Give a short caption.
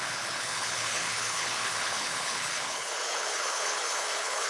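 Handheld electric saw running as it cuts through yellow foam, with a high motor whine that wavers in pitch.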